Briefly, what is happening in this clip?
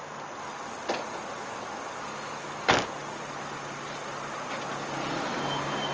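Road traffic.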